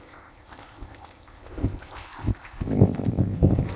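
Wind buffeting the microphone: an uneven low rumble that comes and goes, loudest in the last second or so.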